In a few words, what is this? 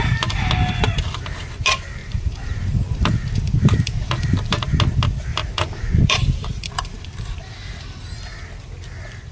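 rooster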